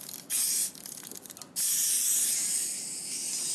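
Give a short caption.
Clockwork motor of a wind-up toy dog.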